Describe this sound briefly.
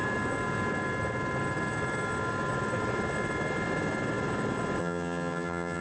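Aérospatiale Gazelle helicopter's turboshaft engine and rotors running steadily on the ground, heard from inside the cabin: a constant rushing drone with several high, steady whine tones over it.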